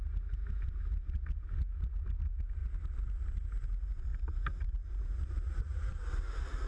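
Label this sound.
microphone buffeting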